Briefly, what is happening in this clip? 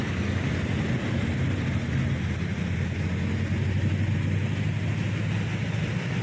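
Water pouring over a concrete canal weir.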